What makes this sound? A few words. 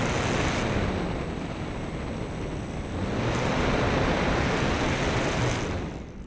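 wind noise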